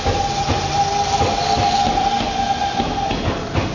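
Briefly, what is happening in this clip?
Hanshin electric train accelerating past.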